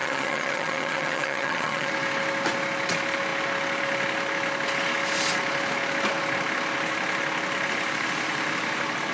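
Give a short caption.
A steady engine hum holding one pitch, over a rushing noise from a large burning boat, with a few sharp pops.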